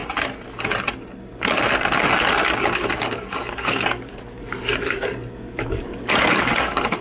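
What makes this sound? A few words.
household objects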